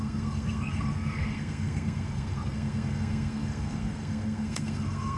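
A golf club striking the ball once on a short pitch shot, a single sharp click about four and a half seconds in. Birds chirp throughout over a steady low hum.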